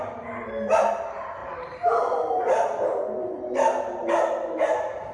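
Dog barking repeatedly, about once a second, with the barks echoing off the hard walls and floor of a shelter kennel.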